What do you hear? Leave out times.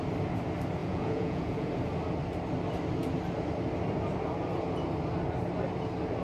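Kawasaki–CRRC Qingdao Sifang CT251 metro train running through a tunnel, heard from inside the passenger car: a steady rumble of wheels on rail with a steady hum over it.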